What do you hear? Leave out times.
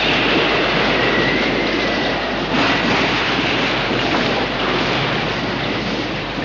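Heavy rainstorm with wind.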